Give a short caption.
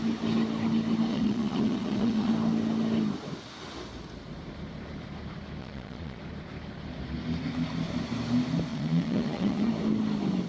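Hummer H2's V8 engine revved hard in repeated bursts, dropping back to idle between them, as its wheels spin and churn through deep mud and water without getting free.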